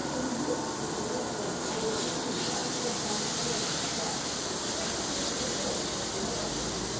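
Food sizzling in a pan over a gas stove flame, a steady hiss that grows louder about two seconds in.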